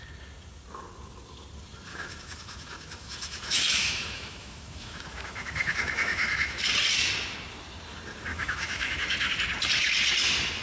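Knife cutting into a tomato with short scraping, rasping strokes. Three louder passes come about three seconds apart, and the last one, near the end, is the loudest.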